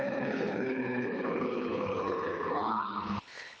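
A man's drawn-out, wavering wordless vocal noise, held for about three seconds and cut off abruptly.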